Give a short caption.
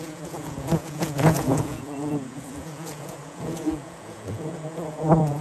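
Swarm of wild giant honeybees (Apis dorsata) buzzing close around, with single bees passing near and their buzz rising and falling, plus a few light knocks.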